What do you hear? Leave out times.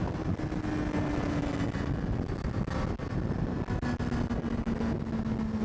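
2007 Yamaha R6 inline-four sport bike running through a Leo Vince aftermarket exhaust, heard with wind rush on the camera. The engine cruises at a steady note.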